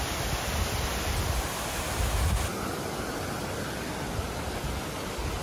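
Steady rushing of a waterfall cascading down a forest creek, with a low rumble that is loudest just before the sound turns duller, with less hiss, about two and a half seconds in.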